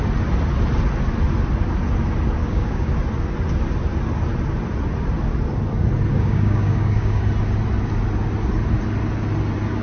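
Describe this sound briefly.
Engine drone and tyre noise of a moving taxi, heard inside its cabin.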